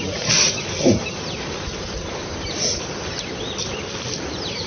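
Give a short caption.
Riverbank ambience: a steady high hiss with scattered short chirping calls, plus a few soft knocks and rustles.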